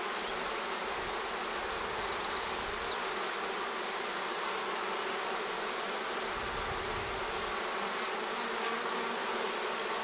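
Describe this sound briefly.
Swarm of honeybees buzzing steadily: the even hum of many bees at once.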